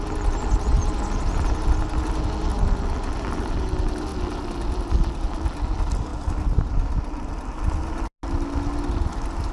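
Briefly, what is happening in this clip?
Teverun Blade GT II electric scooter riding along.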